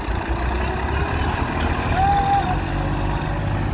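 Massey Ferguson 241 DI tractor's three-cylinder diesel engine running steadily under heavy load as it hauls a trolley loaded with earth, the load enough to lift its front wheels.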